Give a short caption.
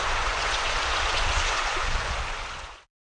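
A steady rushing noise with a deep low rumble and a few faint clicks.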